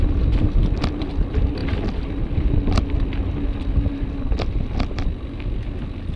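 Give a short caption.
Mountain bike riding fast over a dirt forest trail: wind rumble on the microphone with a steady scatter of sharp clicks and knocks as the bike and camera jolt over the bumps.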